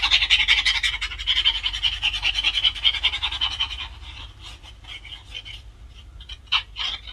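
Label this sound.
glue bottle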